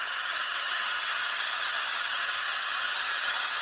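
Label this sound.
movie camera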